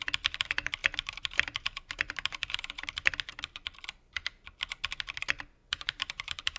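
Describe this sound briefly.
Steady typing on a custom mechanical keyboard with Novel Keys Cream linear switches, their springs lubed with Krytox 205g0, on a POM plate in a brass-weighted Sirius case, with KAT Alpha PBT keycaps. A rapid clatter of keystrokes and space-bar hits, with a few short pauses.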